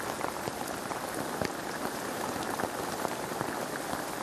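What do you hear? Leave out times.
Heavy downpour.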